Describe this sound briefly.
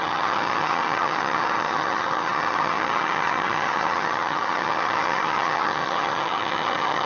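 Electric heat gun running steadily, its fan blowing hot air with a constant hum and a thin high whine over the rush of air, as it heats faded black plastic trim to darken it.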